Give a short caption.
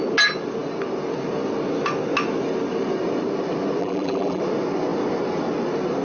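A gas forge's burner running with a steady, loud rushing sound.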